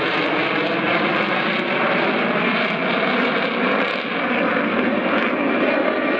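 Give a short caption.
Steady jet engine noise from a formation of an F-4 Phantom II and an F-15 Eagle flying with a P-51 Mustang, passing overhead. The tone slowly sweeps up and down in pitch as the aircraft pass.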